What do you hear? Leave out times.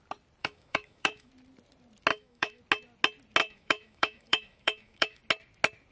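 Something hard struck over and over, each blow leaving a short ringing clink. Four blows come first.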